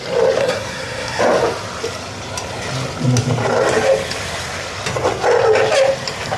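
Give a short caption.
A metal spoon stirring and scraping chicken curry in an aluminium pressure-cooker pot while the curry fries with a low sizzle.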